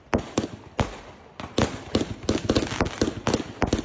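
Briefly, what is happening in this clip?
Consumer aerial fireworks going off: a long run of sharp bangs, many in quick succession.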